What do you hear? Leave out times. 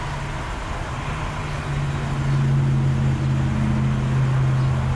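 Vehicle engine idling.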